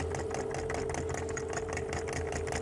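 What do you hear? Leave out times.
Belt-driven meat grinder running steadily with a constant mechanical hum as jelly is fed through it.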